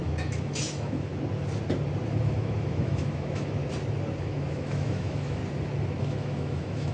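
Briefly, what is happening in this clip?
Bakery machinery running with a steady low rumble, with a few sharp clicks and knocks over it.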